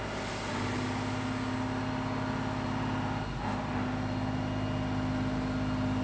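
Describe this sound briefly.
Heavy diesel engine of an 8x8 trial truck working steadily under load as it wades through deep muddy water.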